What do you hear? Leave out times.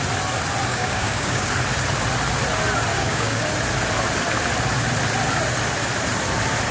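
Steady rush of water from fountain jets and a small waterfall splashing into a pond, with faint voices in the background.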